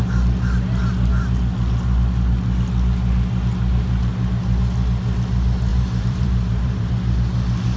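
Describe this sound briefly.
Work boats' diesel engines giving a steady low drone across the harbor. A few quick runs of three or four short high chirps sound over it.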